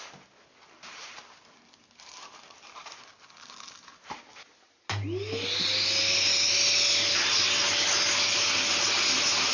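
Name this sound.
vacuum cleaner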